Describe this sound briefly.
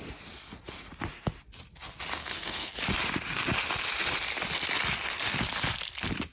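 Tissue paper rustling and crinkling as a leather handbag and its wrapping are handled, with a few sharp clicks and knocks.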